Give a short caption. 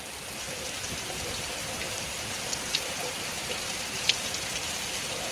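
Rain falling steadily, with a few louder drops ticking now and then.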